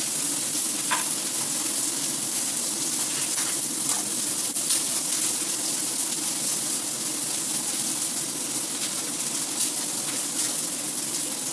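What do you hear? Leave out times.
Food sizzling steadily in a frying pan, with scattered clinks of dishes and utensils.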